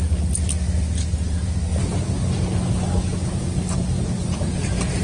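Steady low engine rumble that shifts in tone about two seconds in, with a few faint clicks over it in the first second or so.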